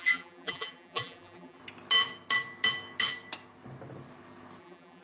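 Metal spoon clinking against a glass mixing bowl while stirring salad: about ten sharp, ringing clinks, the loudest in the middle, stopping about three and a half seconds in.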